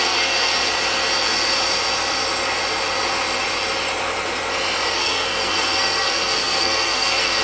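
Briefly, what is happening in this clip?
Wood lathe running steadily with a skew chisel making light finishing cuts on a small maple bottle stopper: an even motor hum and whine with a soft, shifting cutting hiss.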